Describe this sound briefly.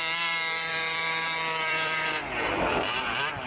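Losi 5ive-T RC truck's small two-stroke gas engine revving up and falling back over and over as it is driven, with stretches held at a steady pitch.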